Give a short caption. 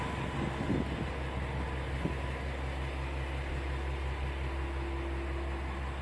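Underfloor diesel engine of a red railcar idling steadily at the platform, a low, even hum.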